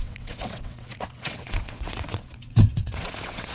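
Plastic poly mailer and the tissue paper inside it rustling and crinkling as they are handled and pulled open by hand, with one sharp snap about two and a half seconds in.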